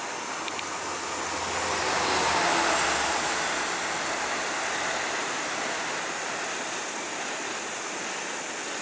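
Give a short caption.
Long Island Rail Road M-9 electric train pulling out of a station.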